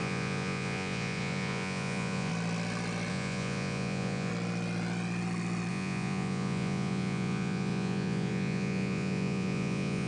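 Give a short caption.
Mitsubishi Lancer Evolution VIII's freshly rebuilt turbocharged 4G63 four-cylinder engine idling steadily on its first run after the rebuild.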